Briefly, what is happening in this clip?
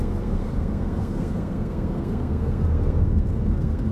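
A car's engine and tyre rumble heard from inside the cabin as it drives along.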